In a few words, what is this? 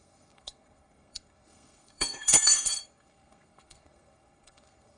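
spoon and bowl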